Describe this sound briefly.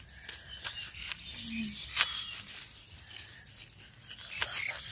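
Meat cleaver cutting boiled pork on a bed of leaves: scattered faint taps and clicks of the blade, with leaves rustling.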